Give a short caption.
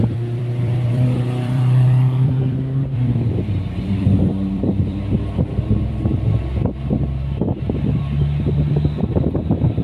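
A vehicle engine running under way.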